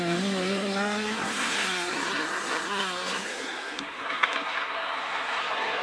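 Lancia Delta Group A rally car's turbocharged four-cylinder engine at race speed, the revs rising and falling as it takes a corner. Partway through it gives way to another Delta approaching, a noisier engine sound with one sharp crack.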